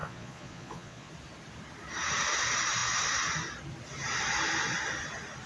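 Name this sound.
breathing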